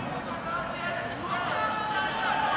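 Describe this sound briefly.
Indistinct speech from a stadium public-address commentator calling a race, heard at a distance over general outdoor stadium background noise.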